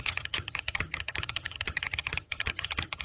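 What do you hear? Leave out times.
Fast typing on a gasket-mounted Freebird 60 mechanical keyboard with MMD Cream linear POM switches, an FR4 plate, ABS keycaps, a tape mod and polyfill. The keystrokes come in quick streams of clicks, broken by short pauses.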